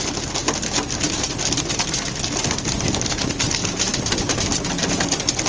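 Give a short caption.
Steady noise of a fishing boat under way at sea: engine hum beneath a rush of wind and water, with constant small knocks and clatter.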